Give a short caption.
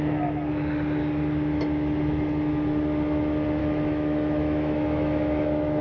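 Fishing boat's outboard motor running steadily at a constant pitch while the boat is under way, over a steady hiss of wind and water.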